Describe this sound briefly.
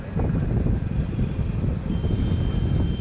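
Steady low rumble of a slow-moving vehicle carrying the microphone, mixed with wind buffeting the microphone.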